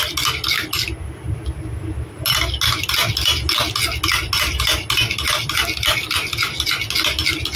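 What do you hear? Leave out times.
A utensil beating a thick mayonnaise dressing in a bowl, clinking rapidly against the bowl's side in long runs of quick clicks broken by a few short pauses.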